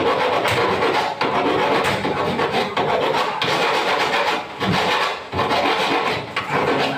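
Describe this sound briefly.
Continuous rasping, rubbing noise with scattered knocks: surfaces being scraped and wiped by hand.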